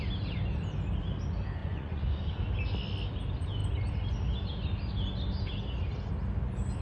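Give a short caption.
Many small birds chirping and singing, short quick calls overlapping throughout, over a steady low background noise.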